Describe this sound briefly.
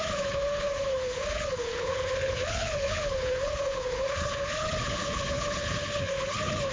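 A motor vehicle's engine running at high revs, its pitch wavering up and down as the throttle varies.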